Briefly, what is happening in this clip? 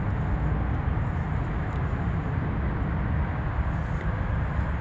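Steady city traffic noise with a low rumble.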